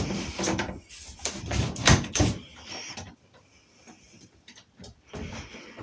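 Irregular knocks and light thumps with bursts of rustling: footsteps on a wooden floor and handling of a handheld phone as it moves through a small room. The loudest knock comes about one and a half seconds in, followed by a quieter stretch before more knocks near the end.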